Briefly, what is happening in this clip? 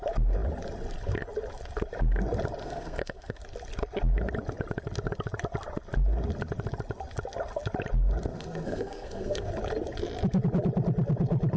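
Splashing as an action camera goes under the sea surface.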